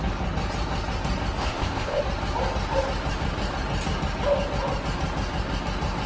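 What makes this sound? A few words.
tractor engine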